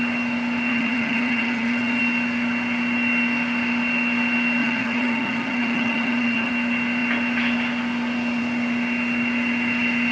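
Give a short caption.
Steady electrical hum, a low even tone with a fainter high whine above it, unchanging throughout; no locomotive or steam sound is heard.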